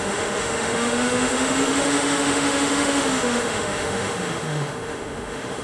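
Electric motor and gear drive of a Rapido Hunslet 16in 0-6-0ST model locomotive whirring on a rolling road while being run in. The pitch rises about a second in, then falls back and fades out about five seconds in.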